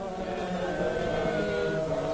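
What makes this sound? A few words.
choir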